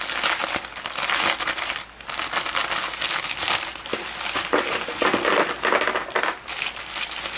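Clear plastic bag crinkling and rustling as its adhesive fold-over flap is pulled open and the bag is handled and emptied, with small plastic parts dropping out of it.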